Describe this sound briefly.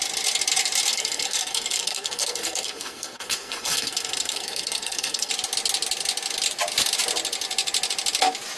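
A fast, steady mechanical clatter of rapid ticks over a faint steady hum.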